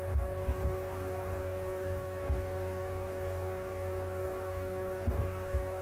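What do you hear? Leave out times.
Steady electrical hum made of several fixed pitches over a low drone.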